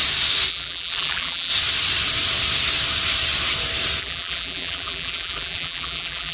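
Airbrush hissing as air and paint spray from the nozzle during short freehand strokes, the hiss swelling and easing as the trigger is worked.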